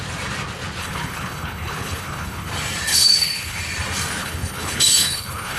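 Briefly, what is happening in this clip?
CSX freight train tank cars rolling past with a steady low rumble of steel wheels on rail. Brief high-pitched wheel squeals break in several times.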